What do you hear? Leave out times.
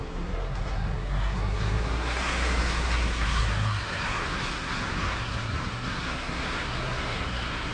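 Rain picking up on a wet city street.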